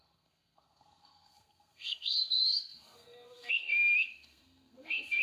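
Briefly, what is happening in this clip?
Alexandrine parakeet whistling.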